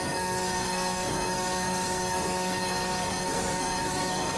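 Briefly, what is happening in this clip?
100cc two-stroke kart engine running at high revs, held steady.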